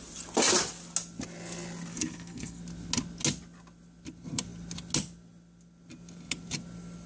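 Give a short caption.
Scattered clicks, knocks and rustles of things being handled, over a steady low hum.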